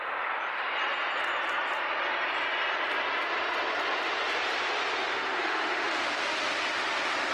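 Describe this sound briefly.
Large jet airliner's engines passing close.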